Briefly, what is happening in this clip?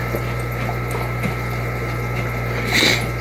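Water draining through an aquarium gravel-vacuum siphon, a steady faint wash over a steady low hum. Three brief louder sounds break in.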